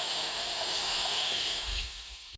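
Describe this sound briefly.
Water poured out of a metal cooking pot onto the ground.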